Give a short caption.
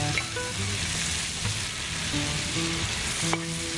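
Food sizzling as it fries in a pan outdoors, with a few sharp clinks of a utensil against the pan.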